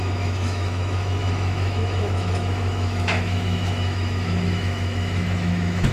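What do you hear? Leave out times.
Rollback tow truck's engine running steadily while its winch pulls a pickup up the tilted bed.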